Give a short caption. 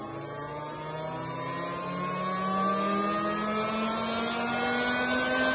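Two Sanyo Denki San Ace 172 12 V DC fans spinning up: a whine with several tones climbing together, and the rush of air getting louder as they gather speed.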